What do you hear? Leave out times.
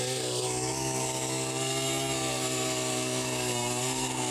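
STIHL two-stroke chainsaw running at high revs while cutting into a tree trunk.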